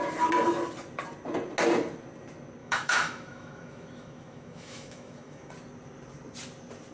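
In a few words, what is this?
kitchenware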